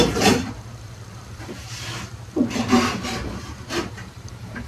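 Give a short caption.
Wood scraping and knocking as plywood pieces are handled and fitted against a plywood cabinet frame, in two bursts.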